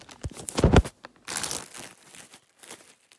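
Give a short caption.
Plastic parcel packaging crinkling and rustling as it is handled and unwrapped.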